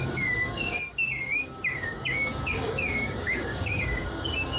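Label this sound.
songbird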